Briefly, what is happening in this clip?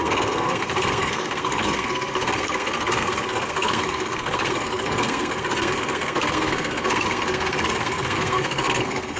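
Belarus tractor's diesel engine idling steadily.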